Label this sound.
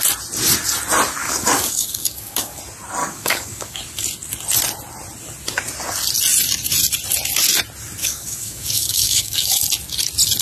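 leaves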